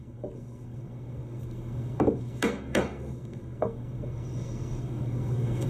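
Wooden mallet striking a chisel chopping down into white oak: a few sharp taps, three strong ones in quick succession between two and three seconds in, with fainter ones before and after. A steady low hum runs underneath and grows louder.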